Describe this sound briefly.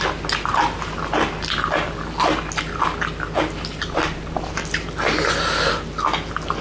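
A person chewing and crunching a seafood papaya salad close to the microphone: irregular crunchy bites and mouth clicks.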